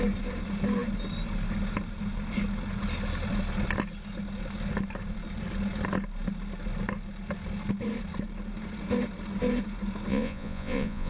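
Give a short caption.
Caterpillar D4 7U crawler dozer's four-cylinder diesel engine running steadily while pushing dirt, with clanking from the steel tracks and blade.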